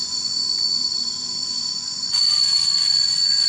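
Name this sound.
hammer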